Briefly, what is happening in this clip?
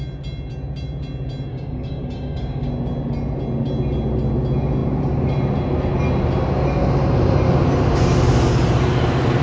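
A train approaching.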